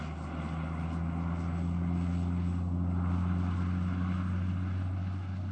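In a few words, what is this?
light aircraft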